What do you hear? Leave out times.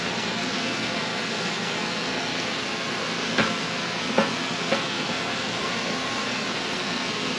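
A fuel pump and sending unit assembly being worked into the opening of a new steel fuel tank.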